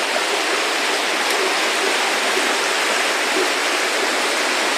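Fast-flowing muddy floodwater of a flash flood rushing across the ground, a steady, even rush of water.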